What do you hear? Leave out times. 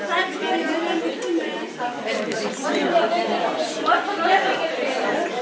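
A group of people talking at once in a room: overlapping chatter, with no single clear speaker.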